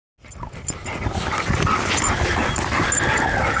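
A dog sniffing and panting with its nose down a gopher hole: quick, irregular noisy breaths. It starts about half a second in and grows louder.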